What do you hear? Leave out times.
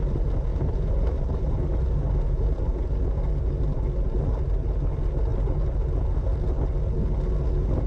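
Steady low rumble of a track bike riding fast on the wooden boards of a velodrome, picked up by a camera mounted on the bike: tyre noise on the timber mixed with wind on the microphone.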